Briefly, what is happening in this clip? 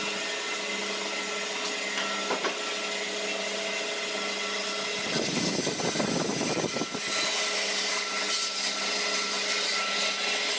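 Bandsaw running steadily with a constant hum while its blade cuts a curve through a wooden board.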